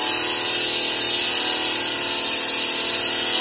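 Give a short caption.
Electric wet masonry saw cutting an 8-inch concrete block.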